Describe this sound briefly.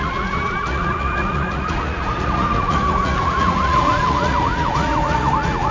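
Two emergency vehicle sirens sounding together.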